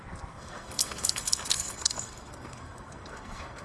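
A leashed dog moving about on asphalt: a quick run of light clicks and taps about a second in, lasting about a second, with a brief thin high ringing among them, over a steady low rumble.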